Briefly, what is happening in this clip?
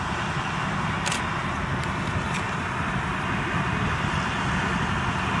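Claas Lexion 770 combine harvester threshing corn, running steadily together with the Claas tractor hauling the grain trailer beside it, a dense machinery drone that grows gradually louder as they approach. A few faint sharp clicks sound over it.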